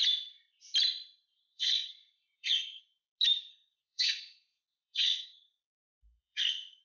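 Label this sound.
budgie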